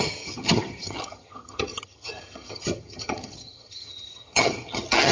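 Hand-handling noises of a rubber V-belt being worked onto a garden tractor's tiller drive pulley: scattered light knocks and rubs of belt on metal, with a louder rustle about five seconds in.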